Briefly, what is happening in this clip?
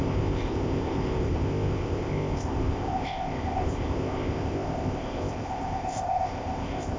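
81-760/761 metro train heard from inside the car as it brakes into a station: the running noise fades steadily.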